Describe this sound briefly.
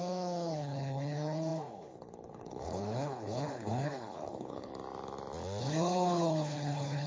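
Ported two-stroke Poulan Wild Thing chainsaw cutting into a rotten stump at ground level. The engine revs up and drops back again and again, and sags to a lower, wavering speed during the longer cuts.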